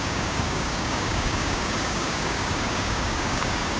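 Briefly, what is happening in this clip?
Steady, unbroken rushing of a waterfall and its beck running high after heavy rain.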